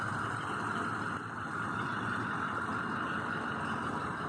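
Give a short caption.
Trolley-wire de-icing truck running as it creeps along under the overhead wires with its trolley poles up: a steady, even mix of engine and machinery noise with a hiss.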